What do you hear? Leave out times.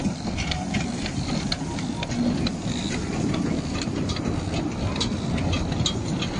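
Small narrow-gauge steam locomotive pulling away with its carriages.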